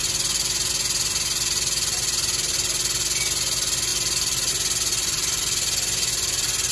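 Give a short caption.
Hydraulic shop press's power unit running steadily with a hissing hum as the ram presses down on a wood block to straighten a bent steel sprayer-boom bracket.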